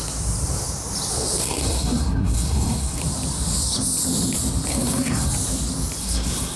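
A cloth duster wiping a chalkboard: a faint rubbing hiss that swells and eases with the strokes.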